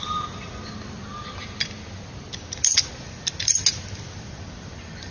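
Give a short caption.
Ratcheting PEX pipe cutter being squeezed on black PEX pipe: a string of sharp clicks and snaps from the ratchet and blade.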